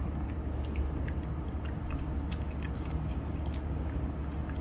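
A Shih Tzu chewing a dog treat: small, irregular crunching clicks throughout.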